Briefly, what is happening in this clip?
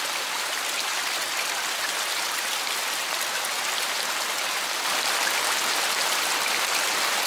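Steady hiss of running, trickling water with scattered small drips in a cistern.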